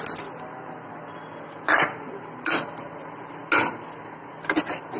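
Steel spoon knocking against the pressure cooker pot as ground coconut paste is scraped in. There are three sharp knocks about a second apart, then a quick run of lighter taps near the end.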